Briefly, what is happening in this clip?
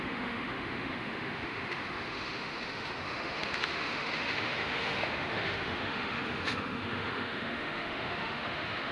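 Street traffic.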